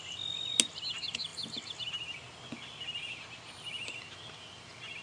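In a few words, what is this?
screwdriver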